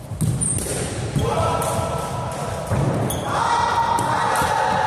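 A cricket ball bouncing on a wooden sports-hall floor and knocking off the bat: a series of sharp knocks that echo in the large hall. Players shout over it as they run.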